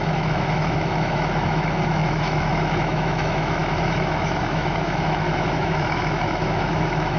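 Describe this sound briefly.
Tracked rice combine harvester running steadily under load as it cuts and threshes rice: its engine and threshing machinery make an even, unbroken hum with several held tones.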